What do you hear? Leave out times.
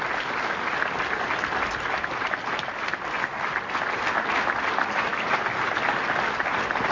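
Theatre audience applauding, a dense, steady clapping that does not let up.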